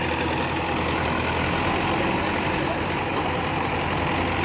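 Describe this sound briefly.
Diesel farm tractor engines running steadily under heavy load as two tractors pull against each other on a tow rope.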